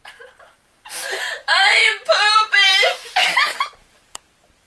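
A person crying and wailing in a tantrum: several high-pitched, wavering sobbing cries starting about a second in and stopping near the end.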